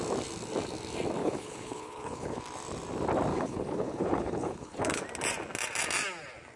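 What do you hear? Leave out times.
Radio-controlled racing powerboats running flat out across the water, their engines giving a high whine that rises and falls in pitch as the boats pass.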